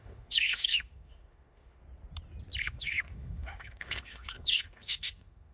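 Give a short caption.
Pet budgerigars chirping.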